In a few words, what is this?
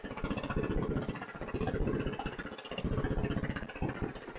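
boat engine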